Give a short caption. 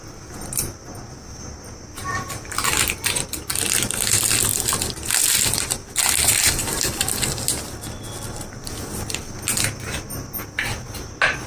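Whole spices, cashews and raisins being handled and dropped into a steel pot of soaking rice: scattered light rustles, crinkles and taps.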